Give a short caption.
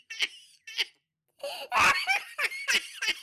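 A person laughing: a couple of short laughs, a brief pause.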